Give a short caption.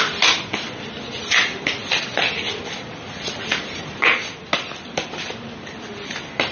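A tarot deck being shuffled by hand: a series of irregular sharp snaps and slaps of card stock.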